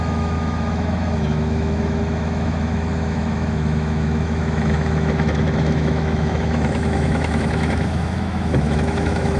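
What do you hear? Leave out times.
IHI 40JX mini excavator's diesel engine running steadily, with a higher whine from the hydraulics that stops and starts again a few times as the arm is worked.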